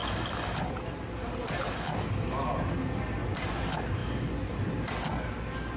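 Soda fountain pouring Chilsung Cider, a carbonated lemon-lime soda, into a plastic cup as a steady fizzing stream. Sharp clicks come every second or so, with voices in the background.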